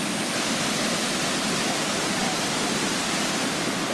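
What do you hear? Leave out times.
Fast-flowing, muddy stream rushing over rocks: a steady, unbroken rush of water.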